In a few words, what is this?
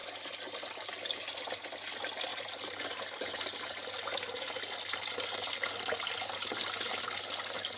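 fountain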